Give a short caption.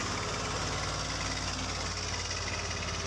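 Logging truck engines running hard on a steep dirt track, their pitch drifting up and down with the revs.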